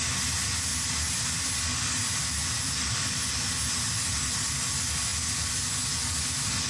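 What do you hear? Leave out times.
Angle grinder running steadily with a constant motor whine, its disc grinding a metal frame tube; the grinding noise shifts now and then as the disc's contact with the metal changes.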